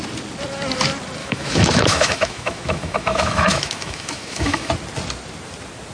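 Dry leaves and twigs crackling and rustling in short irregular bursts, loudest about one and a half seconds in, with a faint buzzing like flying insects.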